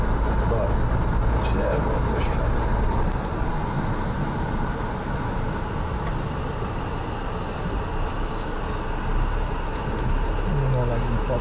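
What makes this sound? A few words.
car interior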